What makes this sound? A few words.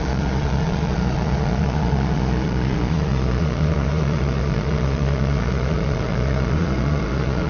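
truck engine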